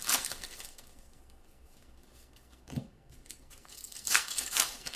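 Trading-card pack wrapper being torn and crinkled, in two short rustling bursts at the start and about four seconds in, with a soft knock around three seconds in.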